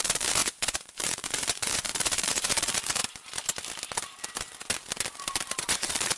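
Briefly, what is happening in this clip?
Ratchet wrench clicking in quick bursts with short pauses as the rocker arm nuts on a small-block Chevy cylinder head are backed off.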